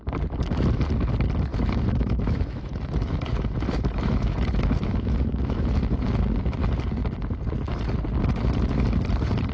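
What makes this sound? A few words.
noise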